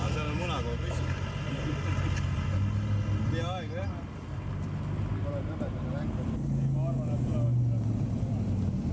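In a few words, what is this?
vehicle engine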